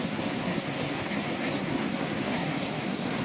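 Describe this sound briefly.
Floodwater rushing across a road in a fast, churning torrent: a loud, steady noise of moving water.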